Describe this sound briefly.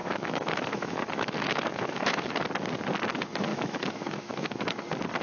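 Johnson 150 outboard motor running at planing speed.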